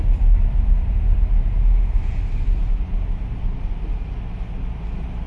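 Low, steady road and tyre rumble heard inside the cabin of a moving Toyota Innova Hycross, easing gradually quieter toward the end.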